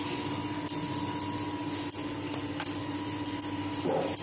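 Light metallic clicks of a spoon against a small steel bowl and plate while spice pastes are spooned in: half a dozen sharp ticks spread out, bunching together near the end.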